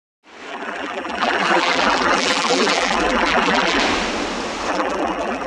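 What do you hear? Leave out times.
Ocean surf.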